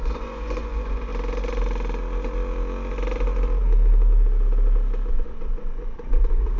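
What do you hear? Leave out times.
Dirt bike engine running as the bike is ridden along a trail, the revs rising and falling several times as the throttle is worked, with wind rumble on the helmet-mounted microphone.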